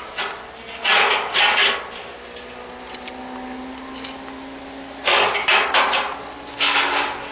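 Thin iron rods clanking against each other and against a steel oil drum in several bursts of metallic knocks, with the drum ringing on between them.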